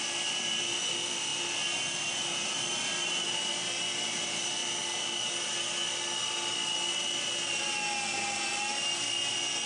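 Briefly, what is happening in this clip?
Candide Lightning RC toy helicopter in flight.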